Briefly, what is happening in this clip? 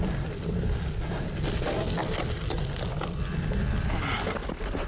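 A cyclocross bicycle ridden fast over rough ground, with wind buffeting the microphone and a steady low rumble from the tyres.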